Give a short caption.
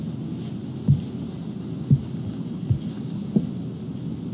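Steady room noise with about six soft, low thumps spaced unevenly, the last one the loudest.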